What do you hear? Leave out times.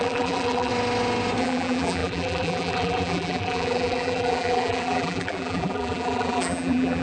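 PROTECHNIKA PBH-100 hydraulic briquetting press running.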